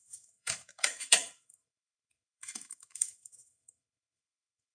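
Short scratches and clicks of a marker pen being handled and tried on a writing board, the pen having run dry. They come in two brief clusters, the first in the opening second and a half and the second around three seconds in.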